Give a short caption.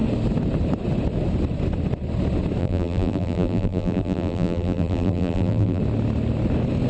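BMW R1200GS boxer-twin engine running at a steady road speed, heard through a heavy, steady rush of wind on the camera microphone.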